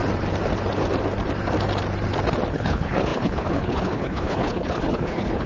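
Heavy wind noise buffeting the action camera's microphone while riding a Hero Splendor single-cylinder motorcycle at highway speed, with the engine's steady low hum underneath.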